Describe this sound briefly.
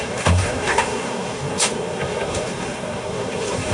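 Knocks and clicks of someone moving about at a desk.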